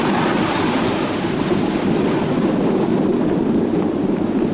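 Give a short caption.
Sea surf washing onto a sandy beach.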